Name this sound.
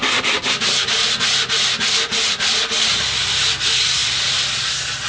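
sanding block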